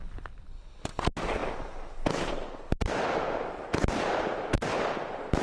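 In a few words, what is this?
firework battery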